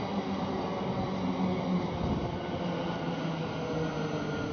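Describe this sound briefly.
Siemens Class 700 Desiro City electric multiple unit arriving and braking to a stop at the platform: its traction whine falls in pitch as it slows, with wheel and brake noise.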